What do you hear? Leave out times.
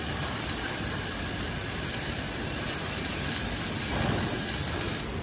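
Robotic arc welding.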